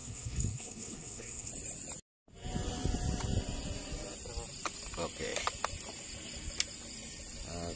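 Outdoor night ambience with a steady high-pitched hiss and low rumble, and a few short bits of muffled voice near the end. The sound cuts out completely for a moment about two seconds in, at an edit.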